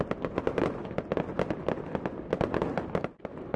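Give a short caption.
Fireworks display going off: a dense, continuous barrage of bangs and crackles.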